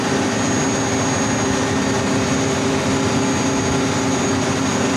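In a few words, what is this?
milling machine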